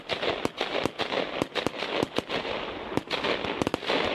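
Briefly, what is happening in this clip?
Fireworks display: a dense, unbroken run of bangs over constant crackling.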